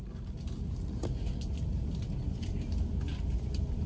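Steady low cabin rumble of an Airbus A330 taxiing, engines at taxi power and wheels rolling on the taxiway, heard inside the passenger cabin, with a few faint clicks and rattles.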